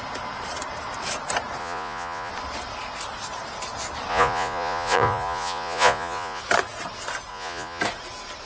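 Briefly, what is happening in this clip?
A handful of sharp clicks and knocks at irregular intervals from hand tools and parts being handled during work on a car's radiator.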